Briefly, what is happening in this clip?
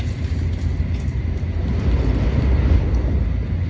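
N700A Shinkansen running at speed, heard inside the passenger cabin.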